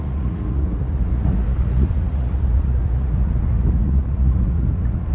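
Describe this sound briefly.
Wind buffeting the microphone of a helmet-mounted action camera while cycling, over the rumble of downtown street traffic.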